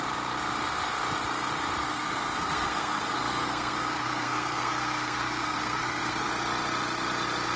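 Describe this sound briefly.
Open-frame portable generator's gasoline engine running steadily at a constant speed, with an even hum.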